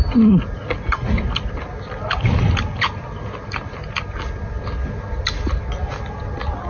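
Close-up mouth sounds of a person eating cooked snails: a short slurp falling in pitch just under half a second in, then chewing with many small scattered clicks.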